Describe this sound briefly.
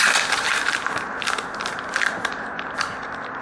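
Hockey trading cards being handled and shuffled through by hand.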